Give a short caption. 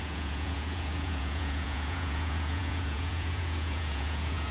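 Heavy truck engine running steadily close by, a loud, even low rumble.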